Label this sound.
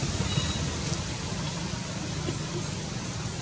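background rumble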